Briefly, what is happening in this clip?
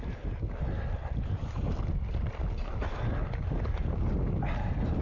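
Mountain bike riding down a rough trail: wind rumbling on the camera microphone, with tyre noise and scattered knocks from the bike over rough ground.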